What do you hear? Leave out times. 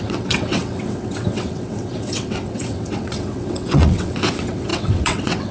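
A person biting into and chewing a piece of fresh, ripe pineapple: a faint, irregular run of small wet crunches and clicks.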